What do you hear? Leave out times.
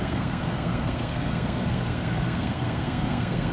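A steady low rumble with no clear strokes or changes.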